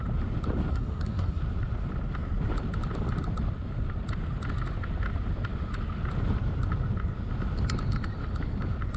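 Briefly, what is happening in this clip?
Wind buffeting the microphone during a bicycle ride: a steady low rumble, with a faint steady hum from the bike and occasional small clicks and rattles.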